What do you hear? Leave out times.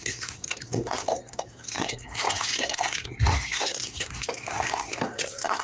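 Hands squeezing and stirring a watery slurry of geru (red ochre clay) and sand in a plastic bucket: irregular sloshing and splashing, with drips as handfuls are lifted and let fall back in.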